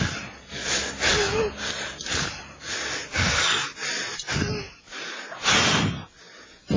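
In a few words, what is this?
breathing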